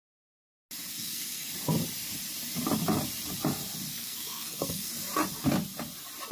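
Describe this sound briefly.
Kitchen tap running into a sink of soapy water, with stainless steel cookware knocking against the sink several times.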